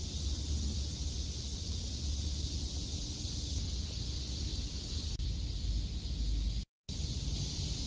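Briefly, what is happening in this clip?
Cicadas droning in the trees as a steady, high, hissing chorus over a low outdoor rumble.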